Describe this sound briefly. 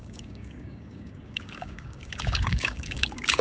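Small waves lapping and sloshing irregularly against a lake's muddy bank over a low rumble.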